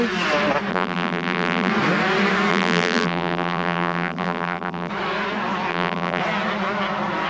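Two-stroke 125cc motocross bike engines revving hard and shifting through the gears, the pitch wavering up and down. The sound changes abruptly about three seconds in.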